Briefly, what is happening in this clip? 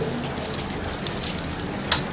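Light clinks and jingles of a bead necklace being handled and put on.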